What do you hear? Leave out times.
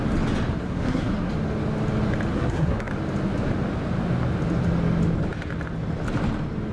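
Steady engine and road noise from inside a moving city bus cabin, with the engine note shifting a few times as the bus changes speed.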